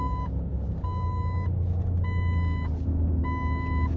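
Reversing alarm of heavy equipment beeping steadily, four single-pitch beeps a little more than a second apart, heard from inside a vehicle cabin over a low engine rumble.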